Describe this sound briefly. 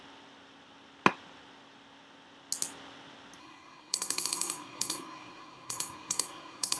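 Computer keyboard keystrokes and mouse clicks: scattered single clicks.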